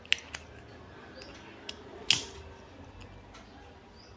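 Small metal clicks of a screwdriver working the tension screw on a sewing machine's metal bobbin case as the screw is tightened, with two sharper clicks, the louder about two seconds in.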